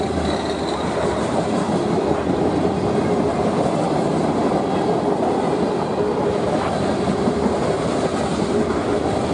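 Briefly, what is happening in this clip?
CSX mixed-freight (manifest) train passing at speed.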